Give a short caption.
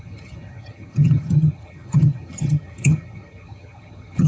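Computer keyboard being typed on: about a dozen single keystrokes and short runs of two or three, with pauses between them.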